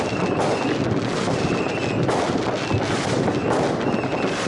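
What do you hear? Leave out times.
New Year's fireworks going off all around: a loud, unbroken din of bangs and crackle from many firecrackers and rockets.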